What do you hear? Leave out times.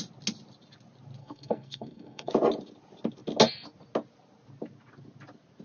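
Hand-handling noise of small hard objects: scattered sharp clicks and light knocks.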